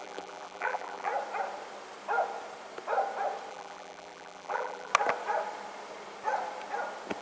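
Norwegian elkhound barking in quick runs of two or three barks, repeated about every second and a half: the steady baying of a loose hunting dog holding a moose at bay. There is a sharp click midway and another near the end.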